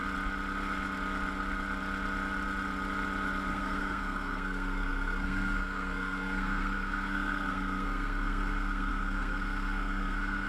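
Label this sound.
paramotor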